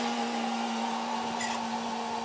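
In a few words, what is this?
tractor engine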